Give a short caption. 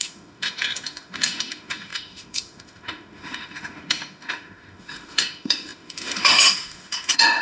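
Aluminum wagon parts and steel bolts and nuts clinking and clattering as they are handled and fitted by hand, in short irregular bursts, with three heavier knocks spread through.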